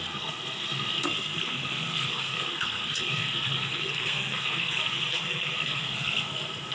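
Sugar syrup bubbling steadily in a steel pan over a gas flame, a continuous fizzing hiss, with a few light clicks along the way.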